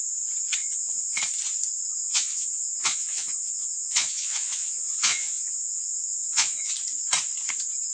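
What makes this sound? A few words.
chisel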